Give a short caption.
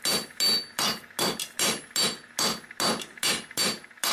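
Hand hammer forging a red-hot O1 high-carbon steel knife blade on an anvil.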